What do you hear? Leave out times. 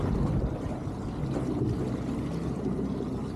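A boat motor running steadily at low speed, with a hiss of wind and water around the hull.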